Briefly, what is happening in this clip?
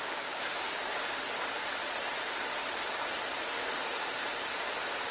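A waterfall pouring over rock into a pool: a steady, unbroken rush of falling water.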